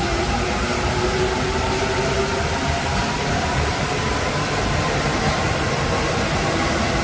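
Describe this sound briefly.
MP05 rubber-tyred metro train running through a tunnel, heard from the front of the train: a steady rumble with a motor whine that slowly rises in pitch.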